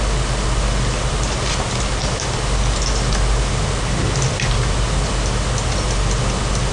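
Scattered light clicks of a computer mouse and keyboard, a few at a time with short gaps, over a steady low electrical hum.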